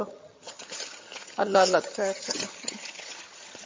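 Thin plastic bag crinkling as it is handled and folded. A few short spoken words at the start and again about two seconds in are louder than the crinkling.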